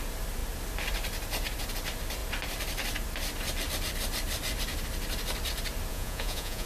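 A Spectrum Noir Aquablend watercolor pencil scratching faintly across watercolor paper in short, irregular shading strokes.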